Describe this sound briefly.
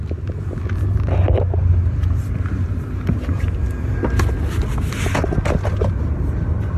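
Handling noise from a jostled handheld phone as a baby is lifted out of a car seat and carried: rustling, irregular clicks and knocks.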